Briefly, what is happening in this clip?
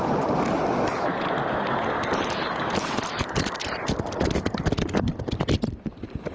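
Fast mountain stream of white water rushing and splashing over rocks, a dense steady rush.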